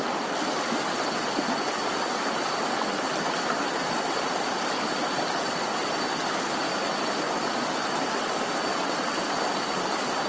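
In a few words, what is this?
rushing water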